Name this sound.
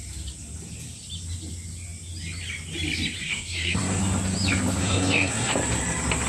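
birds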